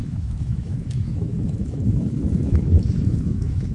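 Wind buffeting the microphone as a low, fluttering rumble, with a few faint footsteps on pavement.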